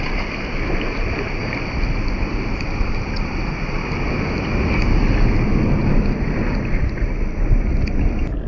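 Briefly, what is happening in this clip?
Wind and lapping water on the camera microphone at a rock pool's edge.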